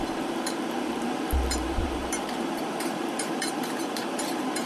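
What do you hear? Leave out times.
Banana fritters deep-frying in a steel wok of hot oil: a steady sizzle with frequent small crackles, while a slotted spatula stirs them and knocks and scrapes against the wok now and then.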